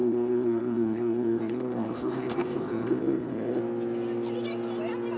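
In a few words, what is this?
ship's whistle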